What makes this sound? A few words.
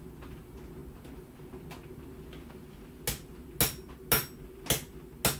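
hammer on anvil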